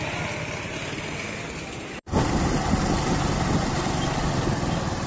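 A vehicle engine running steadily on the move, with rapid low pulsing. It drops out for a moment about two seconds in and comes back louder.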